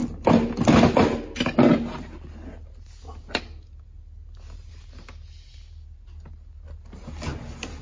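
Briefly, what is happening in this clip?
Hard plastic clicking and clacking as the attachments and hose fitting of a Kenmore canister vacuum are handled, taken out of and pushed back into their on-board storage and seated on the hose inlet.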